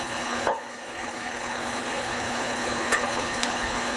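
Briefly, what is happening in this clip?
KitchenAid stand mixer running steadily on low speed, its motor humming and the wire whisk whirring in the steel bowl as it whips gelatin with hot sugar syrup for marshmallows.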